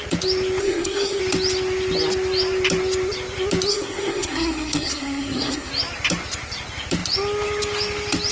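Sickle blade chopping into the bark of a palas (Butea monosperma) tree, about eight sharp strikes roughly a second apart: the trunk being notched to tap it for gum. Behind it, a steady tone that wavers in pitch and high chirps repeating about twice a second.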